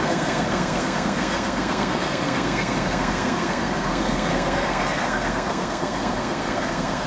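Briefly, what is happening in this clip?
Freight train rolling past, with a steady noise of its car wheels on the rails.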